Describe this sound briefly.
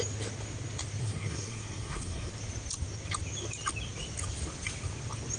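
Close-up eating sounds: chewing and mouth smacks with scattered sharp clicks of wooden chopsticks against a plastic dish, over a steady low hum and a thin high-pitched whine.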